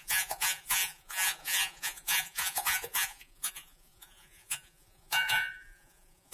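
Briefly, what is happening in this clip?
A spoon beating eggs in an aluminium pot.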